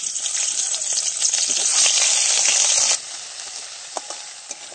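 Chopped onion, chilli and garlic sizzling loudly in hot oil in a wok. The sizzle drops sharply about three seconds in and goes on softer, with a few scrapes of a metal spatula against the pan.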